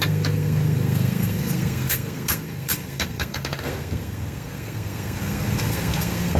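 Hand hammer striking a leaf-spring steel blade on a block anvil: a few separate sharp strikes, then a quick run of lighter taps about three seconds in. Under them runs a steady low engine-like hum.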